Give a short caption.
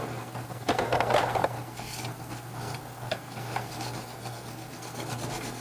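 Coloured pencil and wax crayon rubbing on paper in quick back-and-forth shading strokes, with a few louder strokes along the way.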